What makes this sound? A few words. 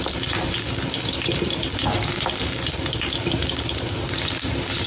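frying potatoes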